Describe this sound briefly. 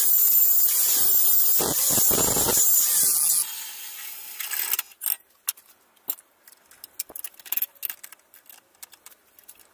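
Hand-held angle grinder grinding the edge of a steel bar.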